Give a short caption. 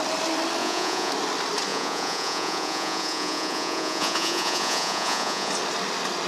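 Skid-steer loader's engine running loudly, its pitch rising and falling in steps as the machine works.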